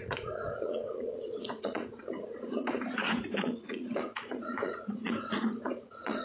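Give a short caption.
Hands and a tool working on the Duramax's fuel filter head mount: irregular small metallic clicks, taps and knocks.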